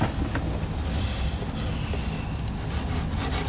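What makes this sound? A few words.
room noise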